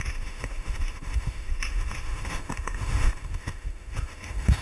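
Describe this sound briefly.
Mountain bike rattling and clattering as it rolls down a loose rocky trail, a steady low rumble of tyres on stones broken by irregular sharp knocks from the frame, chain and suspension fork as the wheels hit rocks.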